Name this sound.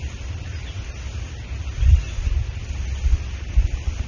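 wind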